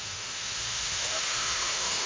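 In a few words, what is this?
sizzling bacon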